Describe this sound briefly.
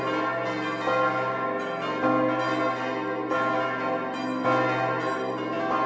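A full peal of several church bells swinging and ringing together.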